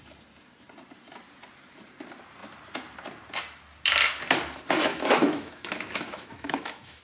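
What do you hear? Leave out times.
Plastic body panel of a Piaggio SKR 125 scooter being unclipped and pulled off by hand: scattered clicks, knocks and plastic rattles.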